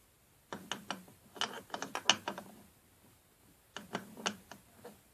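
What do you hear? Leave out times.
Irregular clusters of metal clicks and clacks as steel parts of a small engine are handled and set in place by hand.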